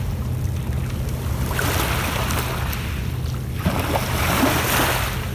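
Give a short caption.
Small lake waves lapping and washing over a pebble beach.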